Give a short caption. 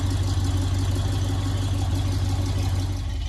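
Engine and road noise inside the cab of a 1970s Ford F-series pickup under way.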